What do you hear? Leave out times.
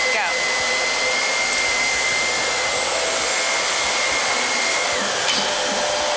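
Two upright vacuum cleaners, a Shark Navigator Lift-Away and a Dyson ball vacuum, running at once as they are pushed over carpet: a steady motor whine with two held tones.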